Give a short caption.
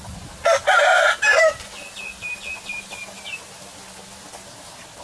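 Chickens calling.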